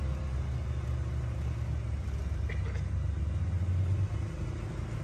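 Polaris Sportsman ATV engine running as the ATV rolls slowly, a steady low rumble that eases off about four seconds in.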